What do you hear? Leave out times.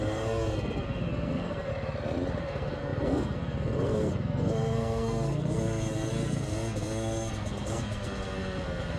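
KTM 50 SX mini dirt bike's small two-stroke engine revving up and down while riding.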